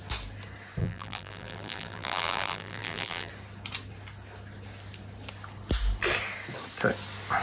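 Small hard plastic LEGO pieces clicking and tapping as they are handled on a wooden tabletop and snapped onto a large red brick, a few separate clicks with the sharpest about five and a half seconds in.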